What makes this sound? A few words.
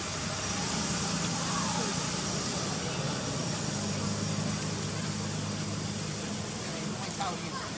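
engine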